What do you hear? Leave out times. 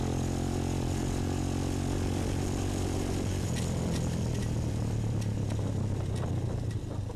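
Bashan 250 quad's engine running under way on a dirt track.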